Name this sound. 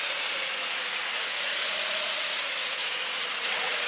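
tractor engine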